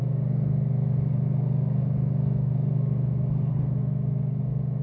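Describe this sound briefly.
Yamaha MT-07 parallel-twin engine through an Akrapovic titanium exhaust with the dB killer removed, coming off the throttle.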